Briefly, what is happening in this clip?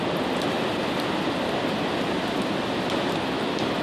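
Hurricane wind and heavy rain: a steady rush of wind-driven rain through trees.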